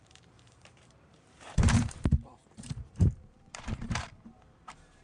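A run of thumps and scuffing knocks of handling noise, as the camera is picked up and moved about among the tools on the ground. The loudest knocks come about two and three seconds in.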